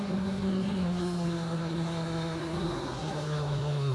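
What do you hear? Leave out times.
Pulling tractor's engine working under full load while dragging a weight-transfer sled.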